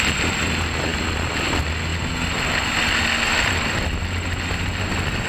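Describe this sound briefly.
Electric motors and propellers of a quadcopter in flight, heard from its onboard camera: a steady buzzing whine whose pitch wavers up and down as the throttle changes.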